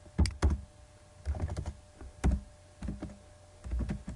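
Keystrokes on a computer keyboard, typed irregularly in small groups with short pauses between, some strokes sharp with a low thud.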